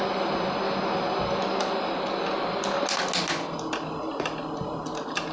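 Light, sharp clicks and taps: a quick run of four about two and a half seconds in, then a few scattered ones, over a steady low hum.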